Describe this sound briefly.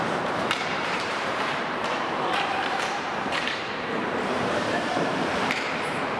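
Ice hockey play: skate blades scraping the ice and hockey sticks clacking on the puck and on each other.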